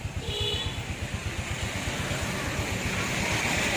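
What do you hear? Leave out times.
Motor scooter engine running close by.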